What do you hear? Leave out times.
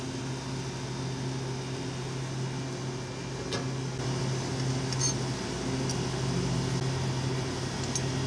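Steady hum of running refrigeration machinery, with a few short metallic clinks and knocks from parts being handled at an open filter-drier housing.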